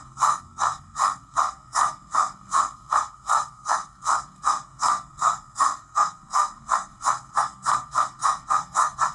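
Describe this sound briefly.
O gauge Peckett model steam locomotive chuffing in a steady rhythm, with smoke puffing from its chimney.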